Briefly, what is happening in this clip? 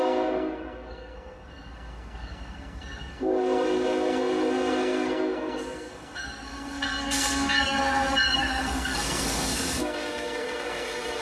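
Passenger train's diesel locomotive rumbling as it approaches.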